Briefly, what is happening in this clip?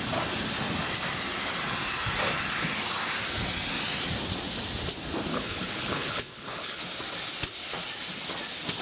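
GWR 4200 class 2-8-0 tank locomotive 4277 hissing steam and working at the platform.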